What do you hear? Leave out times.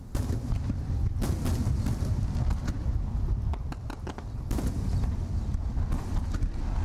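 Aerial firework shells bursting in a rapid barrage (star mine): deep booms rumble without a break under many sharp cracks.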